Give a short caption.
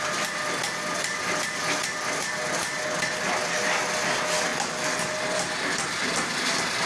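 Ring rolling machine forming a red-hot metal ring into a flange: a constant loud clatter with frequent sharp metallic knocks over a steady machine hum.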